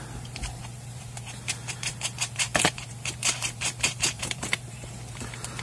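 Small metal hardware being handled as a nut is threaded by hand onto a stud of an arcade joystick's metal mounting plate: a run of light clicks and ticks, one sharper than the rest, over a steady low hum.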